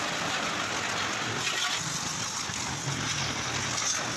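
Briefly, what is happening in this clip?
High-pressure water jet from a pressure-washer hose spraying against an SUV's sheet-metal rear body and wheel arch, a steady hiss of spray, blasting off caked mud.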